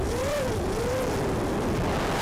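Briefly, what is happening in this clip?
Vortex 250 Pro racing quadcopter's brushless motors whining, heard from its onboard camera over heavy wind rush.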